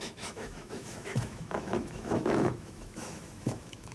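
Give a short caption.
A dog panting and snuffling in irregular bursts as it works its nose and front paw under a couch for a treat, with its paw and body rubbing against the carpet and couch fabric.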